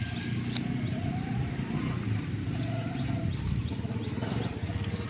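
Outdoor ambience: a steady low rumble with rapid flutter, and over it faint, short, high rising chirps about twice a second.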